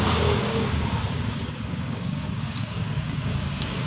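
Low, steady rumble of a motor vehicle engine running.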